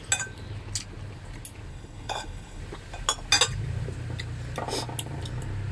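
Metal spoon and fork clinking and scraping against a ceramic plate while eating: a handful of short, sharp clinks spread through, with a quick cluster a little past halfway. A low steady hum runs underneath.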